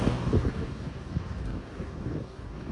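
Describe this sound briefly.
Wind buffeting the microphone and tyre rumble from a road bike riding along a paved street.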